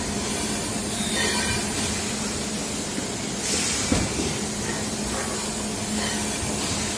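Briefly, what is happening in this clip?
Cup thermoforming machine with robot-arm stacker running: a steady machine hum.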